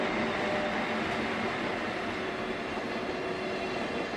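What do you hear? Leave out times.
Freight train of hopper wagons hauled by an EF81 electric locomotive passing close at low speed: steady noise of steel wheels running on the rails.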